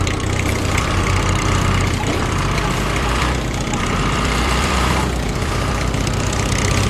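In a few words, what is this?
engine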